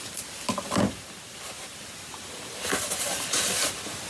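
Thick foiled designer series paper being folded and handled on a desk: two knocks about a second in, then a stretch of paper rustling and sliding around three seconds in.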